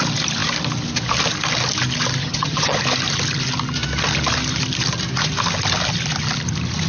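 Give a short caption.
Hands crumbling a dry, extra crunchy moulded block of dusty reddish material into a water-filled steel basin: a dense run of small crunches and crackles as pieces break off, over a steady hiss of grit and powder pouring into the water.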